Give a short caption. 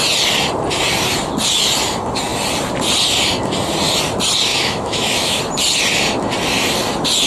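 Hand pump inflating an Itiwit two-person inflatable kayak.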